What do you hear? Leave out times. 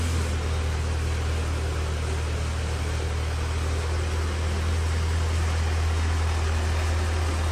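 Diesel engine of a Hồng Hà 1.5 m³ self-loading concrete mixer running steadily with a low hum while it drives the hydraulic loader arm, which swings out and lifts its grab bucket.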